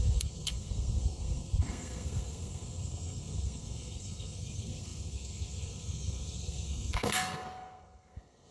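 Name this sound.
revolver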